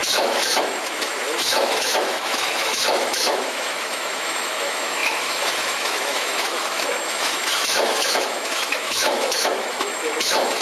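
Model 140 cartoning machine with infeed running: a steady mechanical clatter of chain conveyor and moving linkages, with frequent clicks and knocks.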